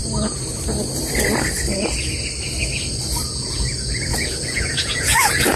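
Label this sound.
rat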